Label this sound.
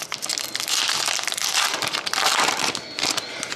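card pack wrapper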